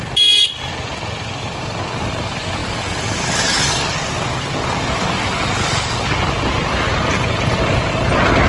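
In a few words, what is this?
vehicle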